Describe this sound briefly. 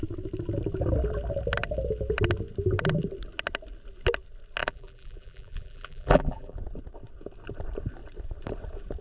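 Underwater sound heard through an action camera's waterproof housing: a muffled low rumble of moving water with gurgling and scattered clicks and knocks.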